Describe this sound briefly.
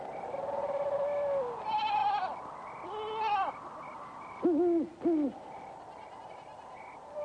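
A goat bleating several times, some calls wavering.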